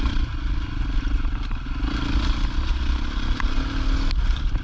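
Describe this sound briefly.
Rally motorcycle's engine heard from on board while riding a dirt track, the revs rising and falling repeatedly as the rider opens and closes the throttle, with a few sharp knocks from the bike over the rough ground.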